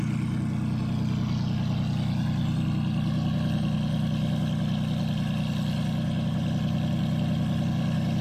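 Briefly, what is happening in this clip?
A sports car's engine idles with a steady low rumble.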